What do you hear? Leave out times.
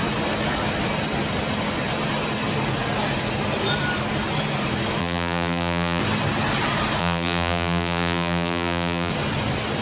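Electrolux EWF85761 front-loading washing machine in its high-speed spin at 850 rpm: a steady whirring hum with a high whine.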